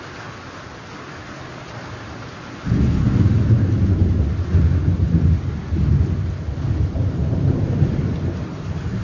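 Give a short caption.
Heavy rain pouring steadily in a thunderstorm, with thunder rumbling low.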